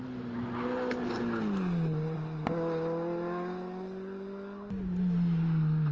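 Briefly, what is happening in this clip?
Rally car engines accelerating hard along a tarmac stage, the revs rising through the gears and dropping on each lift.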